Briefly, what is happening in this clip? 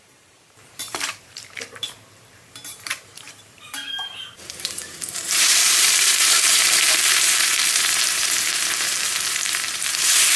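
Black taro stolons sizzling as they stir-fry in oil in a wok. A few light clicks and knocks come first.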